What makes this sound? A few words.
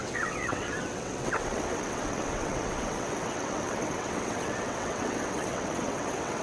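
poultry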